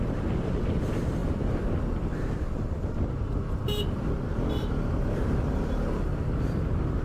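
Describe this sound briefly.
Riding a motorcycle in traffic: steady wind rush and engine rumble on the microphone.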